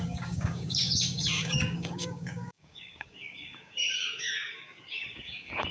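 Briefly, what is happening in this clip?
Birds chirping.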